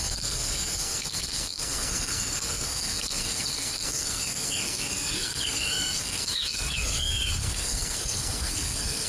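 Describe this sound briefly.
Many wild birds calling and singing over a steady high-pitched insect drone.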